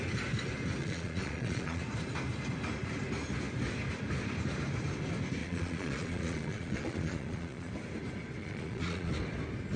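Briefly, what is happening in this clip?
Freight wagons of a long train rolling past close by, gathering speed: a steady rumble with the wheels clattering over the rail joints.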